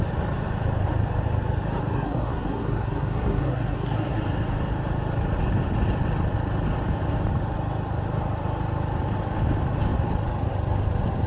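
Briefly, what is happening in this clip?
Steady street-traffic noise of cars and motorbikes.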